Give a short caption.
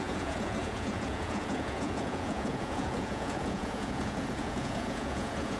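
Long passenger train running past, a steady loud rush of wheels on rails.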